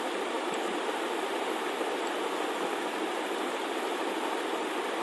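Steady, even background hiss with a faint high-pitched whine over it, unchanging throughout.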